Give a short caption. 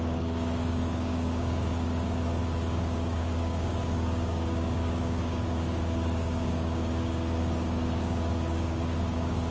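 Small single-engine piston airplane's engine and propeller droning steadily, heard inside the cabin.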